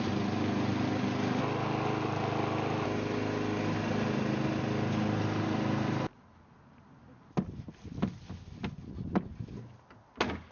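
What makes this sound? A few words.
lawn mower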